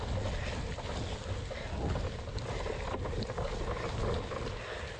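Wind buffeting a GoPro's microphone on a cyclocross bike in motion. There is a steady low rumble throughout, with scattered clicks and knocks from the bike and tyres over rough ground.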